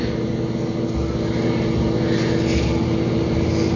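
Steady motor hum, with the soft hiss of running shower water behind it, growing a little louder about two seconds in.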